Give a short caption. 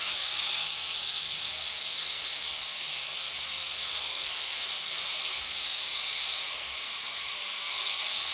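Angle grinder running under load as its disc grinds slots into the heads of the steel tamper-proof bolts holding a VW ECU, so they can be turned out with a flat-head screwdriver: a steady high motor whine over the hiss of the disc on metal, the load and pitch shifting several times as it bites.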